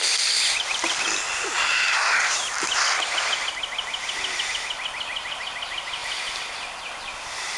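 A small songbird's trill: a quick run of short, dry, down-slurred notes, about eight to ten a second, that carries on for about four seconds before stopping near the end. Over the first three seconds a few bursts of rustling are louder than the bird.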